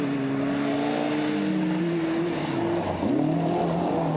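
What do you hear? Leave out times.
Ford Escort Mk1 rally car's four-cylinder engine driven hard on gravel, its note climbing and dropping again and again with throttle and gear changes. The sound breaks off abruptly a few times as one pass cuts to the next.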